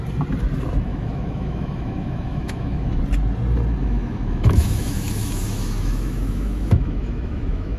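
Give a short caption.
Car driving on an unpaved dirt road, heard from inside the cabin.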